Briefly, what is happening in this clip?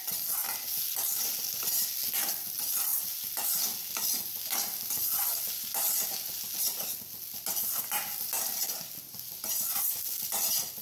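Steel spoon stirring and scraping diced potatoes around a stainless steel kadai, with irregular metal-on-metal scrapes over the sizzle of the potatoes frying in oil.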